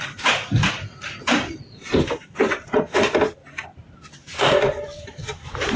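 Irregular light metal clanks and knocks as the gas water heater's sheet-metal frame is handled and set against the wall, about a dozen, the loudest about four and a half seconds in.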